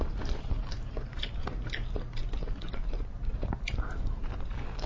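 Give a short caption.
Close-up chewing and biting of braised whole squid: a continuous run of many small sharp mouth clicks and bites, over a faint steady low hum.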